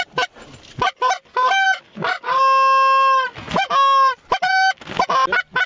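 Goose call blown by a hunter: a string of short, sharply breaking honks and clucks, with one long held note about two and a half seconds in.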